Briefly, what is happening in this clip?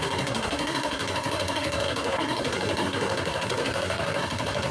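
Makita scroll saw running, its reciprocating blade cutting through a painted wooden board.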